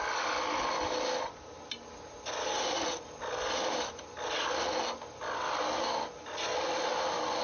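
Wood-turning gouge cutting a cove in a spinning spindle blank on a Shopsmith lathe: a run of about six scooping cuts, each a rasping scrape lasting up to a second or so, with short pauses between.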